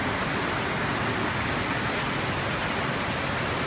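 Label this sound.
rope machine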